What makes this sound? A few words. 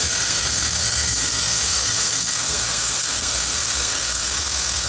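belt grinder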